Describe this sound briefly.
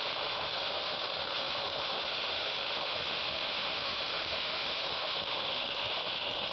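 Dry ice blasting gun firing a jet of compressed air and dry ice pellets against cast iron, stripping old paint: a loud, continuous hiss without a break.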